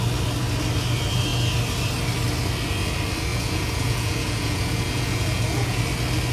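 Steady electric motor hum with an even hiss over it, unchanging throughout.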